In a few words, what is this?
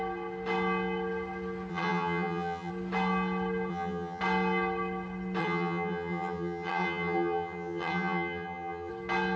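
church bell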